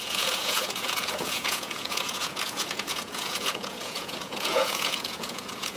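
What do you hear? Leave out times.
Thin tissue paper rustling and crinkling as it is folded and pressed around a small painted panel, with a few sharp clicks along the way.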